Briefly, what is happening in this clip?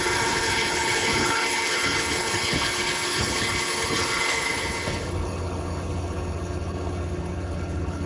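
Sawmill machinery running with a steady hum.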